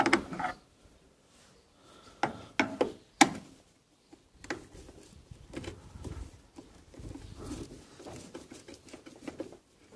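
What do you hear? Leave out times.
Screwdriver working screws out of a washing machine's plastic detergent-drawer housing: irregular small clicks, scrapes and taps of metal on plastic, with a few louder sharp knocks.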